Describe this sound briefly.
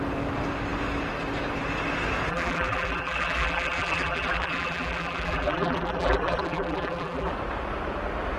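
Farm tractor pulling a large trailer drives past and away on a snowy road.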